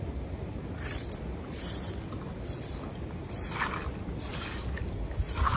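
A rake dragged in short strokes over gravelly dirt, its tines scraping across the ground about once a second, six strokes starting about a second in.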